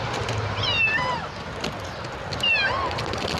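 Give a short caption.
Four short, high-pitched animal calls, each dropping in pitch, with scattered light clicks between them.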